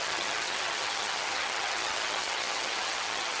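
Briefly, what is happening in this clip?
Japanese garden waterfall: a steady rush of falling water.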